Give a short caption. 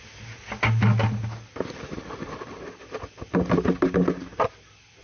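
Sifted sand being dumped into a sandblaster's pot.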